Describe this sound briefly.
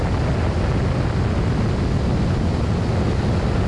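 Velocity canard aircraft in flight with power on, heard from a camera mounted outside the airframe: a steady, dense rush of airflow and engine noise, heaviest in a low rumble and unchanging throughout.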